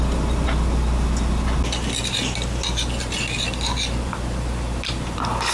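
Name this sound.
cutlery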